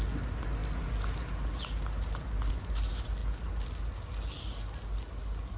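Baby monkey eating bread: scattered soft clicks of chewing and handling the bread, over a steady low rumble.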